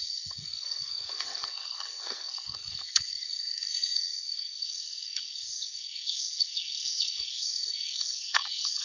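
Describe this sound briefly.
Insects calling in tropical scrub.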